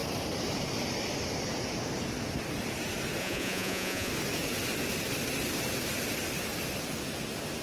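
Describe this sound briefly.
Ocean surf washing onto a sandy beach: a steady rush of breaking waves that swells and eases.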